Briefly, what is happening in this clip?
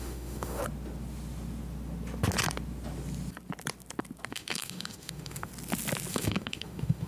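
Parchment paper crinkling and rustling as it is handled and peeled away from the sides of a set cheesecake. The crackles come in scattered bursts.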